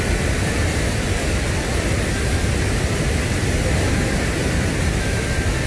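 Steady roar of a wide waterfall and churning rapids at high water: a dense, even rushing noise, heaviest in the low end.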